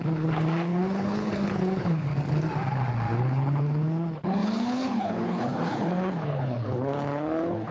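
A drift car's engine revving hard, its pitch climbing and dropping again and again with throttle and gear changes, heard from inside the cabin. Just past halfway the sound cuts abruptly to the same kind of hard revving heard from outside the car.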